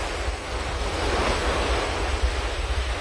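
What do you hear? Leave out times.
Ocean surf breaking and washing up the beach, with wind gusting across the microphone in a low rumble.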